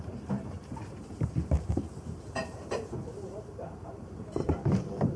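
Kittens scampering about on a wooden floor: scattered thumps and clattering knocks, bunched around the middle and again near the end.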